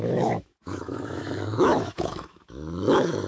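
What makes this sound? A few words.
dog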